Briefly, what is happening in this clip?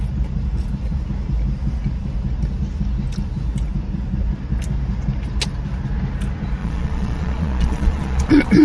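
Steady low hum under faint scattered clicks.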